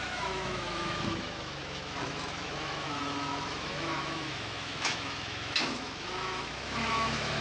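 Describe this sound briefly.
A John Deere tractor's diesel engine running under load while its front loader works sand, with a higher tone wavering up and down over the steady engine note.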